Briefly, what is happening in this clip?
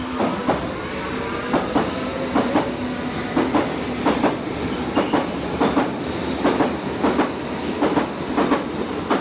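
Berlin U-Bahn train pulling out of the station.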